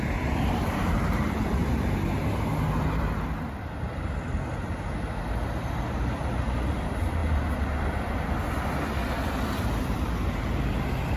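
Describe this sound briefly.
Road traffic of London red double-decker buses and cars driving past: a steady mix of engine hum and tyre noise.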